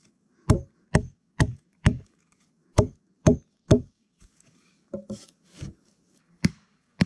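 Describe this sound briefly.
Wood being chopped with an axe.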